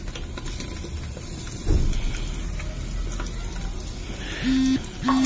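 Smoking-hot mustard oil sizzling steadily in a pot over a wood fire. A dull knock comes about one and a half seconds in, and near the end there are two short flat tones, the second with a sharp clatter.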